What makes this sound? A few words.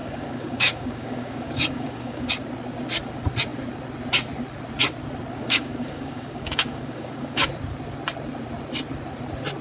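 board scraping paper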